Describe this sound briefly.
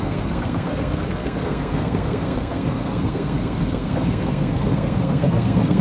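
Water running steadily through a koi pond filter system, heard as a low, even rush.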